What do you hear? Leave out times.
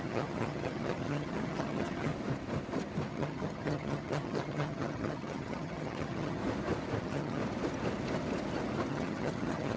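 Stone jaw crusher running and crushing rock: a loud, steady rumble packed with rapid knocks and rattles.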